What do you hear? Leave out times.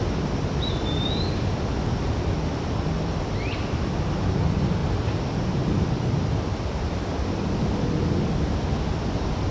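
Outdoor nature ambience.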